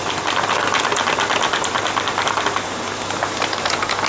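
Plastic rice-flour packet crinkling and rustling as flour is tipped from it into a steel tumbler: a faint patter of small clicks that thins out after about two and a half seconds, with a short cluster of clicks near the end.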